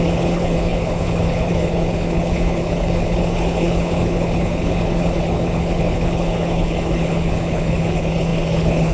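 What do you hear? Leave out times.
Kawasaki Ninja 636's inline-four engine idling.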